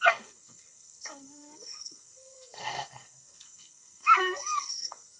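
Dogs giving short whines and yelps as they beg at feeding time, in separate bursts: a sharp one about half a second in and the loudest, a whine that slides up and down, about four and a half seconds in.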